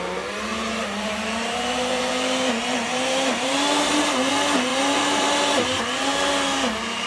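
Blender motor starting at maximum power and puréeing hot cooked cauliflower with butter. Its whine rises as it spins up, then dips and recovers several times as the thick purée loads the blades.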